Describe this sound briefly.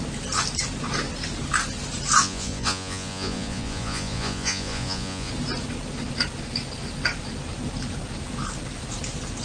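Close-miked eating of a fried, sugar-coated churro.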